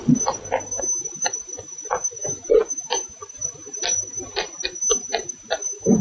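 Chalk on a chalkboard during writing: a string of faint, irregular ticks and taps as the strokes of an equation go down.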